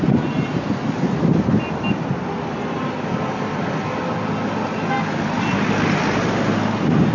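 Busy city street traffic: a steady wash of car engines and road noise, with a couple of brief car-horn toots about one and a half seconds in.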